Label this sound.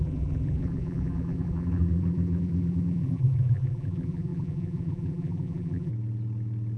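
car engine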